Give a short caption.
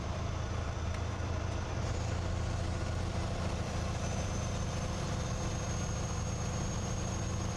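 Kenworth truck's diesel engine running steadily in the cab while the empty tanker comes down a steep grade.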